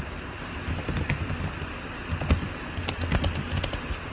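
Typing on a computer keyboard: irregular key clicks, with a quicker run of them between about three and four seconds in.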